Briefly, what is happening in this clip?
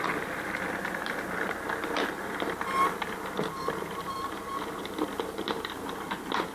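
Model steam locomotives running slowly over layout track: a steady low motor hum with many sharp, irregular clicks of wheels over rail joints and pointwork.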